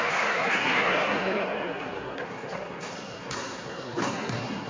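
Echoing volleyball-hall hubbub with play stopped: a dense wash of voices and shouts that slowly dies down, with a few sharp knocks and claps in the second half.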